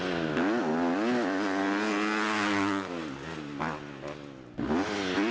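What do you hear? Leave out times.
GasGas MC 250F motocross bike's single-cylinder four-stroke engine being ridden hard, its pitch climbing and falling again and again as the throttle is opened and shut and gears are changed, with a few brief quieter lulls when the throttle is rolled off.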